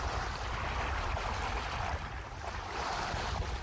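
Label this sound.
boat hull water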